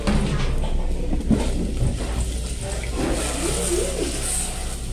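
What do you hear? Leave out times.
Chopped garlic sizzling in hot oil in an enamel pot, with a silicone spatula knocking and scraping against the pot.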